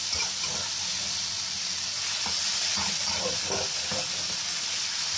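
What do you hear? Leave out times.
Chopped green peppers and chilli paste sizzling in hot oil in a wok, with a metal spatula stirring and scraping the pan now and then.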